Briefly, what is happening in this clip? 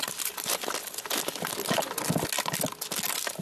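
Sheets of paper being handled and moved on a table, rustling and crinkling with a dense run of small irregular crackles.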